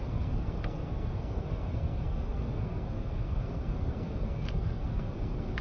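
Steady rushing of turbulent dam outflow water, heavy at the low end, with a few faint clicks.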